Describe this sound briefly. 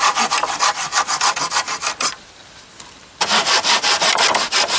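Hand saw cutting a dead wooden pole with rapid back-and-forth strokes, in six bouts broken by short pauses.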